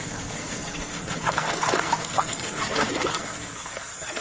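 Water splashing and trickling around a small boat on a creek, with a run of short sharp splashes through the middle seconds over a steady background hum.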